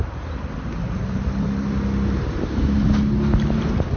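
Motor vehicle engine running close by, a steady low hum that comes in about a second in, over a low outdoor rumble.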